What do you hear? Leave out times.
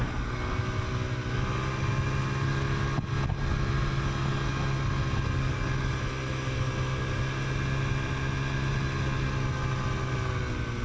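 Quad bike engine running under way across sand, heard from the rider's seat.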